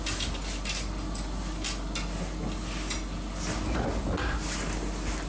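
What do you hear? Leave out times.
Small clicks and taps from parts of a Jolly Jumper baby-jumper stand being handled during assembly.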